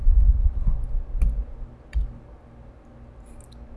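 Light clicks and low bumps of a stylus working on a pen tablet as an answer is written out, the two sharpest clicks coming near the middle, about a second and a half and two seconds in.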